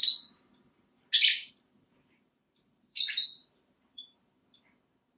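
Pet lovebirds giving three loud, shrill, harsh chirps, spaced about a second and a half apart, with a few faint ticks between them.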